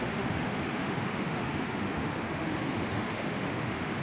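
Steady rush of a swollen, fast-flowing flooded river, an even unbroken roar of water.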